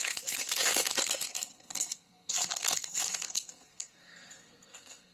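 Foil wrapper of an Upper Deck hockey card pack crinkling and tearing as it is pulled open by hand, in two bursts, the first about two seconds long and the second about a second. A single click follows about four seconds in.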